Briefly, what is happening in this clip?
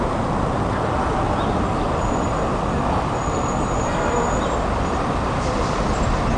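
Steady city street traffic noise, a continuous low, even hum of passing vehicles.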